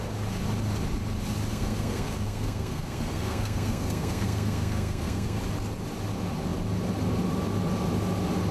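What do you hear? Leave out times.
Motorboat engine running steadily at speed, with water splashing against the hull and wind buffeting the microphone.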